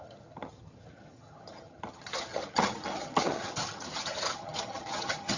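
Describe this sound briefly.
Silicone spatula spreading and smoothing a thick, stiff cake batter in a parchment-lined tin.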